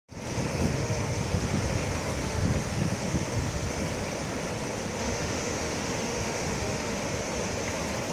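Steady rush of ocean surf on a rocky shore, starting just after a brief silence at the very beginning.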